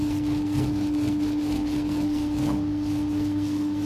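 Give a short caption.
A steady one-note hum that does not change, with faint soft rubbing of a small paint roller spreading primer over the boat's roof.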